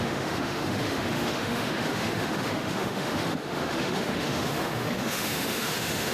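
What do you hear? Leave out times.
Steady, loud rumbling railway noise at a station platform beside a train.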